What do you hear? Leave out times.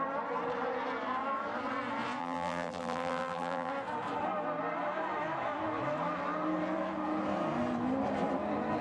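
Several autocross buggies racing on a dirt track. Their engines run hard and rise and fall in pitch as the cars accelerate and lift for the corners.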